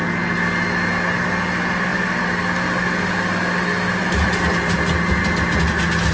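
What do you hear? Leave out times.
Electric centrifugal juicer motor running with a steady hum while fruit is juiced.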